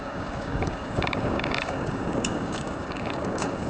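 Bicycle drivetrain clicking: short bursts of sharp ticks, the loudest a little over a second in, over a steady low rumble of wind and road noise from the moving bike.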